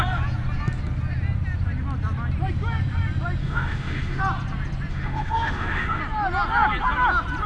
Reading Rd, Reading, UK - Woodcote and Stoke Row FC
Pre-season inter-club friendly match between Woodcote and Stoke Row FC main team and their reserve team played on the village green. Recorded using a Jecklin disk with two Sennheiser 8020s on a Sound Devices SD788T.
15 August, 19:50